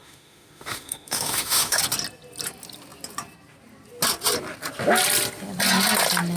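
Hands washing small fish in a steel bowl of water: splashing and rubbing, with a few knocks of fish and fingers against the bowl.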